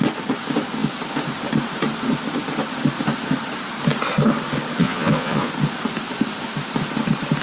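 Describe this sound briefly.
Hands pressing and patting a flattened sheet of play dough on a wooden tabletop.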